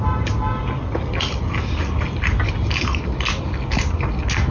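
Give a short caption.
Close-miked eating sounds: a person chewing and biting through rice, pork curry and mustard greens eaten by hand, with frequent short sharp clicks and smacks over a steady low hum.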